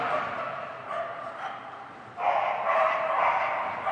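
Excited dog yapping and barking in a rapid, near-continuous string while it runs. The yapping fades after the first second and picks up again loudly just past halfway.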